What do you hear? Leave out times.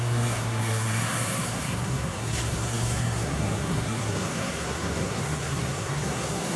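Steady hiss of a garden hose spraying water over a lawn.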